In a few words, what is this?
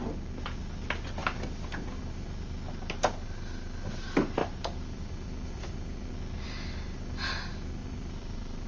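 knocks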